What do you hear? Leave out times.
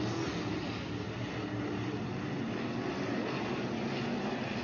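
A pack of IMCA stock cars racing on a dirt oval, their V8 engines running hard together. The pitch rises and falls again and again as the cars lift and accelerate through the turns and the field sweeps past.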